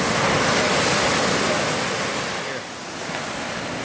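Ocean surf: waves breaking and washing up a sandy beach, a steady rush that eases off a little about three seconds in.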